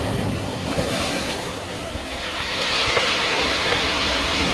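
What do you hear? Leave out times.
Surf washing onto a rocky shore, with wind buffeting the microphone.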